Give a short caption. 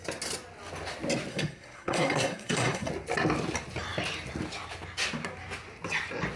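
Metal spoons clinking and scraping on ceramic plates as a soft mousse dessert is spooned out, in a run of irregular clinks.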